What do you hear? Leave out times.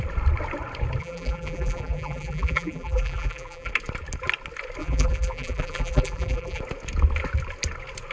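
Underwater recording: muffled water noise through a camera housing, with many sharp clicks and a faint steady hum.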